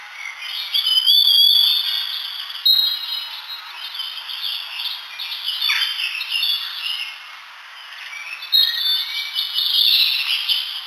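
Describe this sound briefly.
Wild natural ambience.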